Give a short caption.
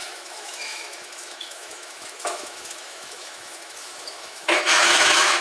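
Grooming scissors snipping through a poodle's leg fur over a steady hiss, with scattered small clicks and brief high metallic rings from the blades.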